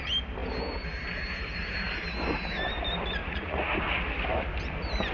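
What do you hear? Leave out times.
Infant macaque crying in distress: loud, wavering, rising squeals.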